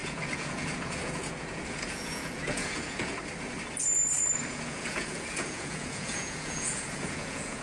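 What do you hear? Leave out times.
TGM6V diesel-hydraulic shunting locomotive rolling along a siding. The diesel engine drones steadily.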